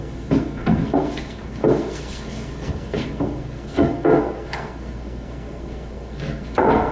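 A series of about nine knocks and clunks at uneven intervals as a backsplash side piece and the telescoping support poles bracing it are set in place against a vanity countertop, the loudest a sharp knock near the end.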